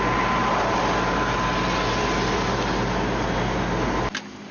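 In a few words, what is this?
diesel engine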